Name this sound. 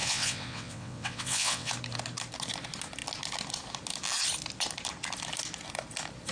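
foil wrapper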